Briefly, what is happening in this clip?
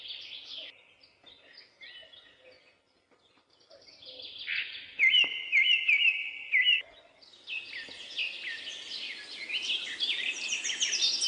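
A songbird singing in repeated short phrases of quick chirps and trills.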